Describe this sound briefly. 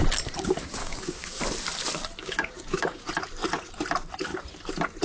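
Large livestock guardian dog lapping water in a quick, steady run of wet laps, drinking hard because it is very thirsty.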